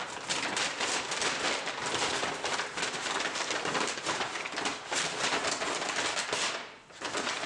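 Brown paper grocery bag rustling and crinkling as a hand rummages inside it, with a short lull about seven seconds in.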